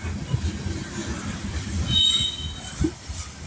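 Kansas City Southern freight train of covered hopper cars rolling past at close range: a steady rumble of wheels on rail. A brief high-pitched wheel squeal comes about two seconds in, and a few thumps near the end.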